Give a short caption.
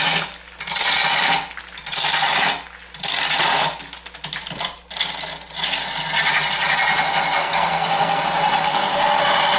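Large bedan slicing wood off a branch spinning on a wood lathe.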